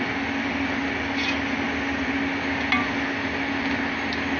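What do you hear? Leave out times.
A utensil clinking against a cooking pan as cooked pancit canton noodles are mixed, over a steady low hum.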